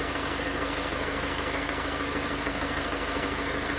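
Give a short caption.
Peugeot 1.6 HDi four-cylinder turbodiesel idling steadily while it draws injection-system cleaner from a bottle. It runs with no injector tick, a sign that the cleaner is working through and clearing the injectors.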